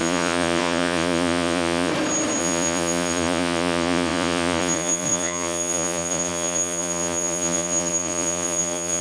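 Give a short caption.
Track ballast regulator at work levelling ballast.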